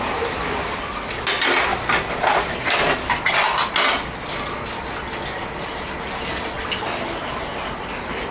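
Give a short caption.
Metal utensil scraping and clinking against dishes and a glass cake stand while cream is spread over cake layers, in several short clusters of clicks and scrapes with quieter gaps between.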